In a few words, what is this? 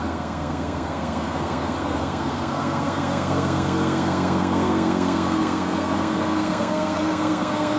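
truck engine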